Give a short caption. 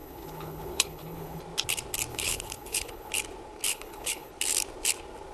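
Hand screwdriver turning the housing bolts of a car alternator being reassembled.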